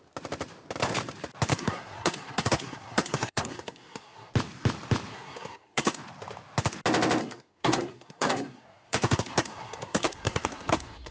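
Automatic rifle fire in rapid bursts and single shots, with short pauses between volleys.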